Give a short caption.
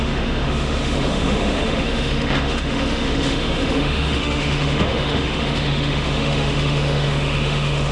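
Grapple truck's engine running steadily to drive the hydraulic boom and grapple as they work the uprooted oak stump, with a few short knocks from the grapple and stump.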